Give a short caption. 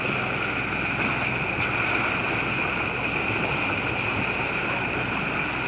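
Steady rushing noise of water along a sailboat's bow as it moves through calm sea.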